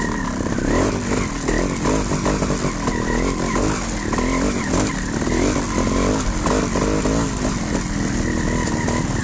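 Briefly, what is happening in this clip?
Trial motorcycle engine at low speed, the throttle blipped up and down again and again as the bike picks its way over loose rocks, with scattered knocks from the wheels and suspension hitting stones.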